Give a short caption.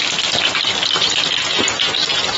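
Whole fish shallow-frying in hot oil in a wok, a faint steady sizzle and crackle with a few sharper pops.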